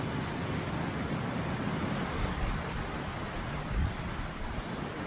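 Wind buffeting the microphone outdoors: a steady rushing noise with a fluctuating low rumble and a couple of stronger gusts about two and a half and three and a half seconds in.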